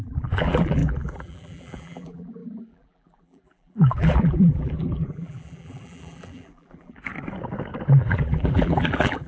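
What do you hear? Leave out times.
A scuba diver breathing through a regulator underwater.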